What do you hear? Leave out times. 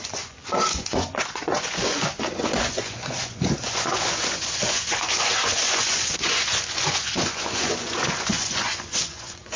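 Plastic wrapping and cardboard packaging being handled during unpacking: steady crinkling and rustling of plastic sheeting, with tearing and many small knocks and scrapes from cardboard flaps.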